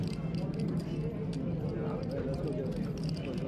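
Poker card-room ambience: a steady murmur of background chatter with frequent small clicks of clay poker chips being handled and stacked at the table.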